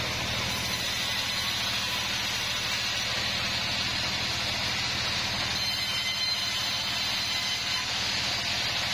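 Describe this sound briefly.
Vertical band sawmill running steadily: a low motor hum under the even hiss of the band blade ripping planks fed across its table.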